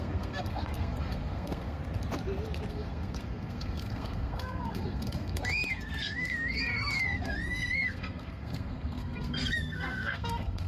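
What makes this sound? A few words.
children playing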